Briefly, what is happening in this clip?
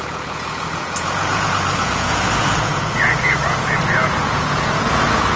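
A lorry's diesel engine running steadily.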